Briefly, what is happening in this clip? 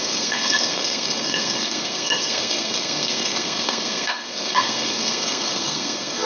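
Sliced onions sizzling in hot oil in an iron wok over a high flame.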